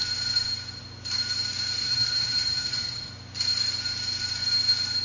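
Altar bell rung at the elevation of the chalice during the consecration: high-pitched metallic ringing, struck again about a second in and again past halfway, each ring hanging on before fading.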